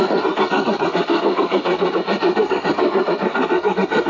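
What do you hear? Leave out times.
Bachmann large-scale Shay model locomotive and its train running on garden track, giving a rhythmic beat.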